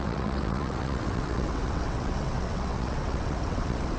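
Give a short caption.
Bautek Pico L ultralight trike in flight: the steady drone of its engine and pusher propeller under a loud rush of airflow over the microphone.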